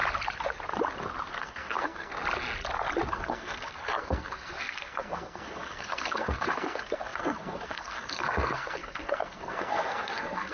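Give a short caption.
Kayak paddling: the paddle blades dip and splash in the water over and over at an uneven pace, with drips and small watery knocks between strokes.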